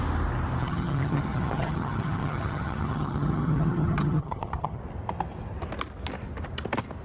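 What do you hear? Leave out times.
Skateboard wheels rolling on a concrete sidewalk.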